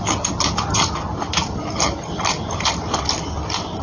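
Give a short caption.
Close-miked chewing of rice and fish curry eaten by hand: wet mouth noises with many sharp lip smacks and clicks throughout.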